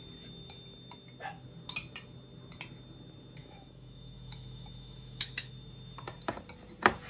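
A metal spoon clinking against a glass jar and a small ceramic dish: a few light, separate clicks, then a louder clatter with a short scrape about six and a half seconds in.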